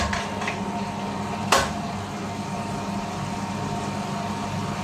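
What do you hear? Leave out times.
Stir-fry of sponge gourd and mushrooms simmering in sauce in a frying pan, giving scattered short pops and clicks over a steady hum.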